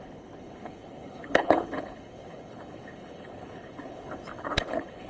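Steady rushing background noise, broken twice by short clusters of sharp clicks and knocks: about one and a half seconds in and again near the end.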